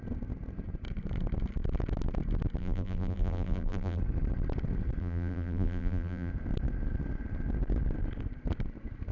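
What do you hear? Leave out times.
A racing minibike's engine heard on board at high revs, with heavy wind buffeting on the microphone.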